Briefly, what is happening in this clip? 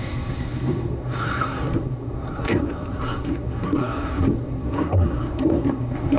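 Rubber door bellow seal of a Whirlpool front-load washer being pressed and worked by hand onto the lip of the washer's sheet-metal front panel: scattered small clicks and taps.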